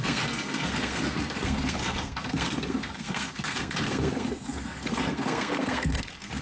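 Rummaging inside a cardboard shipping box: packing paper and cardboard rustling and crinkling, with light knocks as parts boxes are shifted and lifted out.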